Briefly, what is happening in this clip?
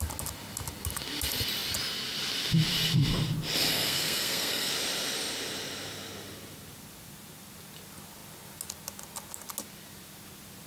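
Irregular keystrokes clicking on a laptop keyboard, in uneven runs of typing.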